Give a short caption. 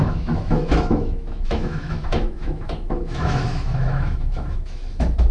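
Irregular knocks, scrapes and creaks as a heavy cast iron bathtub is worked into place on straps and wooden boards.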